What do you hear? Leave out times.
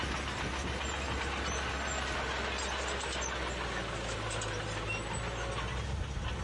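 Bulldozer's diesel engine running steadily.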